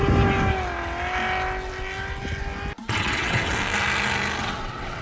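Drift cars' engines held at high revs through a slide, with tyre squeal. The sound drops out for an instant about three seconds in and comes back rougher and noisier as two cars drift in tandem.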